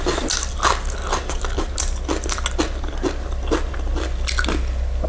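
Close-miked chewing of a mouthful of homemade egg burger with lettuce: a run of irregular short, sharp mouth clicks and crunches, the loudest about half a second in.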